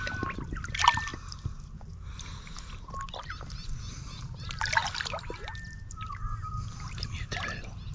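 Lake water trickling and splashing around a barramundi held at the boat's side for release, with irregular splashes about a second in, around five seconds and near the end.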